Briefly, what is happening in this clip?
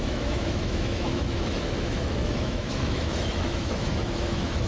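Moving escalator running with a steady low mechanical rumble.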